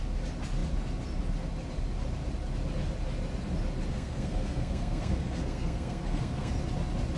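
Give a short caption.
Diesel locomotive No. 4266 running along the track, heard from inside its cab: a steady engine rumble with a faint steady whine.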